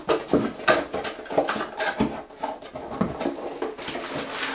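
Lego set packaging being handled on a table: the cardboard box and paper instruction booklet rustling, with a steady run of light scrapes and knocks.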